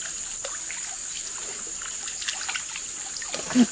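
Water trickling and dripping, over a steady high-pitched insect drone with scattered small ticks and chirps. A brief louder sound with a falling pitch comes shortly before the end.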